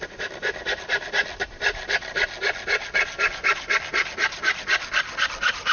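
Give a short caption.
Handsaw cutting through a 2-inch-thick piece of treated timber.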